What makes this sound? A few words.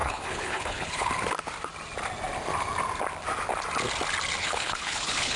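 water tap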